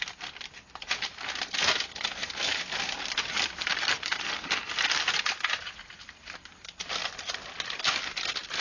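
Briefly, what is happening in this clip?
Clear plastic bag crinkling and rustling as hands dig through it.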